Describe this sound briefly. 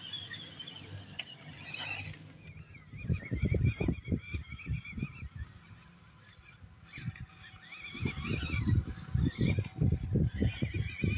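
Small electric motors and gearboxes of scale RC crawler trucks whining, the pitch wavering up and down as the throttle changes.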